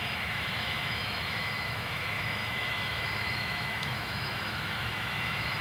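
Fokker 100's two rear-mounted Rolls-Royce Tay turbofans idling while the jet holds on the runway. It is a steady low rumble with a thin, constant high whine over it.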